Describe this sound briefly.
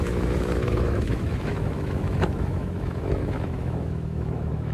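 Honda PCX 150 scooter's single-cylinder engine running at riding speed under a steady low rumble of wind and road noise.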